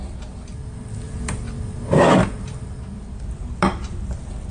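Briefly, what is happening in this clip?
Wire balloon whisk beating a butter, egg and coffee topping batter by hand in a ceramic bowl, its wires clicking and tapping against the bowl.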